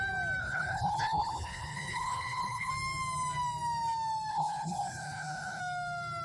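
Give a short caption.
Fire engine siren wailing: a held tone that slowly falls in pitch, interrupted by two long blasts of a horn.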